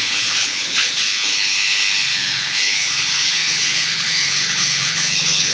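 Cordless electric hair clipper buzzing steadily as it trims short hair around a child's ear, with a short click about a second in.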